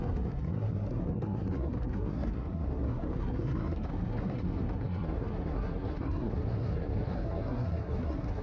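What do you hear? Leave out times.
Freefall wind rushing over the microphone of a skydiver's camera: a loud, steady, unbroken rush of noise, heaviest in the low end.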